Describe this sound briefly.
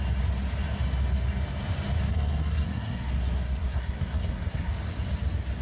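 Norfolk Southern freight train's diesel locomotives, a GE C44-9W leading EMD SD70M, SD70M-2 and two SD50E units, passing close with a steady low engine rumble.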